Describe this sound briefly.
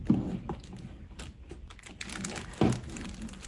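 Books being handled and set on a shelf: the plastic shrink-wrap on manga volumes and box sets crinkles, with several separate knocks as books are put down.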